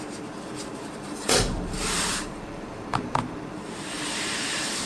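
Oladance OWS Pro charging case lid snapping shut with one sharp click, followed by a brief rustle and then two light taps as the case is set down on the table.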